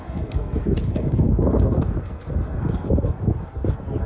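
Hoofbeats of a ridden horse moving around an arena: a rhythmic run of dull thuds on the soft surface.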